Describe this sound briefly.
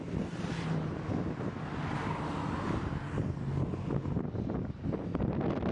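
Motorcycle escort engines passing along a road, with a police siren sounding over the traffic noise.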